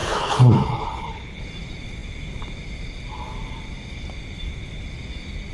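A man lying down gives one short, low vocal exhale about half a second in, falling in pitch, over a steady high drone of night insects.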